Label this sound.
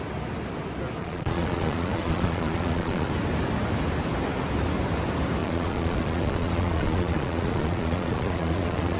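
stream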